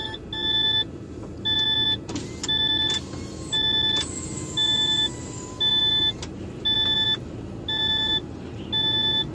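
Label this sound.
truck warning buzzer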